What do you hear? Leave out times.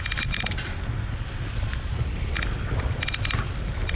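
Wind buffeting the microphone during a bicycle ride: a steady low rumble, broken by clusters of short clicks and rattles.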